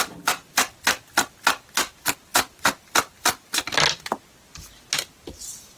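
A deck of tarot cards being shuffled overhand: small packets of cards tap down into the hand in an even rhythm of about three a second. About four seconds in there is a brief longer rustle of cards, then one last tap.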